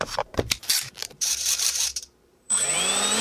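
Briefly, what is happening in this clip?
A small rotary tool drilling into 3D-printed plastic.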